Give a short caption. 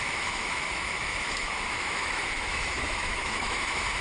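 Rushing whitewater of a river running high after a flood, heard from a kayak in wave trains: a steady, even rush of churning water with small splashes of paddle strokes.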